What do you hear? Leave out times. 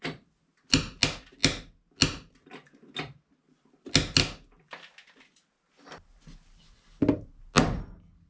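Hammer blows on wooden framing lumber, knocking a board into line.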